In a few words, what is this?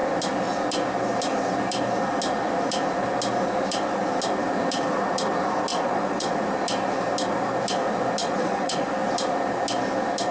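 clock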